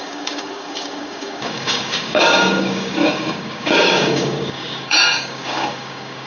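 Light metallic taps and clinks, then three sharp metal-on-metal strikes about a second and a half apart, each ringing briefly like struck steel.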